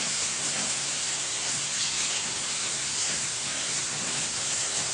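A steady, even hiss with no breaks and no distinct events.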